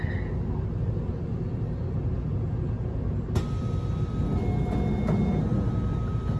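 Steady hum of a Taipei Metro train standing at a platform. About halfway through there is a click and then a run of door-closing warning beeps at a few different pitches. Near the end the sliding doors thud shut, the loudest sound here.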